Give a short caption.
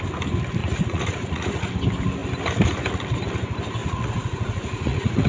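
Small motorcycle engine running steadily as it rides over a rough, potholed dirt road, with a few sharp knocks and rattles from the bumps.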